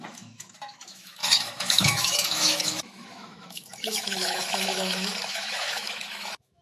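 Water splashing into a stainless steel pot, in two loud stretches. The second is poured from a plastic jug and carries a ringing note from the filling pot. The splashing cuts off suddenly near the end.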